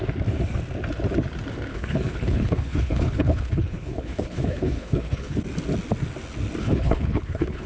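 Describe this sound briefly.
Wind buffeting the microphone over the rumble of mountain bike tyres rolling on gravel and dirt singletrack, with constant small rattles and knocks from the bike over the bumps.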